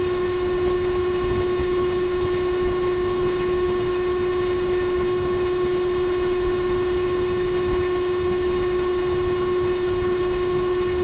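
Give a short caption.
Steady electrical buzz at one unchanging pitch and level, over a constant hiss.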